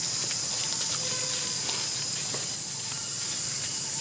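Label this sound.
insects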